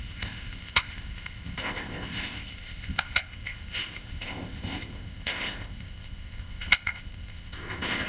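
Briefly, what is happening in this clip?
Pork chops sizzling on barbecue grill grates over flaring flames, a steady frying hiss. Sharp clicks of metal tongs against the grates and glass baking dish come now and then as the chops are lifted off.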